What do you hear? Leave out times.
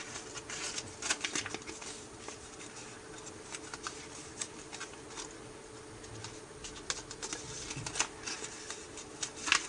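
Paper being folded and creased by hand into an origami model.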